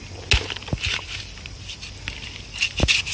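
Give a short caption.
Machete chopping into a hard, overripe palmyra palm fruit.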